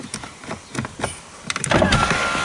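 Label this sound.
power window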